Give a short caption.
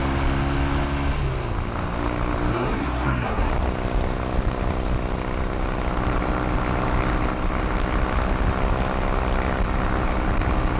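Triumph parallel-twin motorcycle engine running under way, heard from on board.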